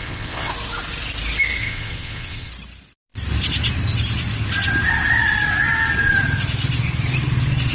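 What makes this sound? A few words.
rooster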